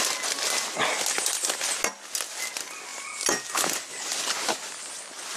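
A blade chopping through brush and branches: three sharp chops, the first about two seconds in and the last near the end, with lighter cuts and rustling of undergrowth between them.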